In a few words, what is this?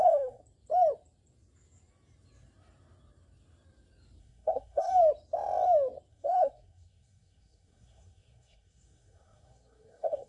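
dove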